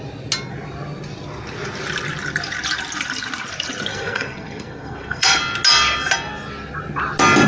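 Water and wet tea leaves pouring from a steel saucepan through a mesh tea strainer into a stainless steel sink, then three sharp, briefly ringing metal clanks of the steel pan, two close together about two thirds in and one near the end.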